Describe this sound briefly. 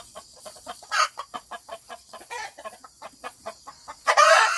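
Chickens clucking in a run of short, quick clucks.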